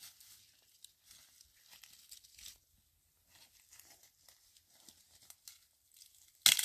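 Dry sticks and branches crackling and snapping over dry fallen leaves as firewood is gathered and stacked. Light scattered crackles run throughout, with a loud, sharp double crack of wood near the end.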